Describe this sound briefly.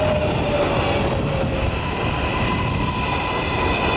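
R188 subway train with Bombardier MITRAC propulsion pulling into the station, its wheels rumbling on the rails and growing louder as the cars pass.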